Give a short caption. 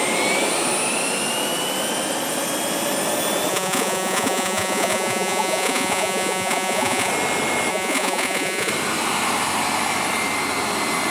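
Wren MW54 model gas turbine in an RC helicopter, running loud.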